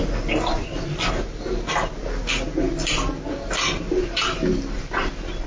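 A person chewing a mouthful of egg curry and puri, with soft, wet mouth clicks and smacks about every half second.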